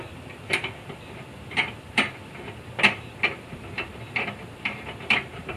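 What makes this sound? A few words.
screwdriver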